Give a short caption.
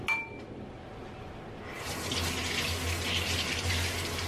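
Dishes and utensils clinking and knocking at a kitchen sink.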